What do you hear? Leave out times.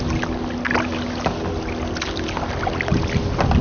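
Water lapping and splashing against a kayak's hull as it moves across choppy water, with a steady low hum underneath.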